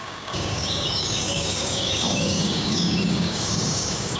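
Birds chirping, faint, starting about half a second in.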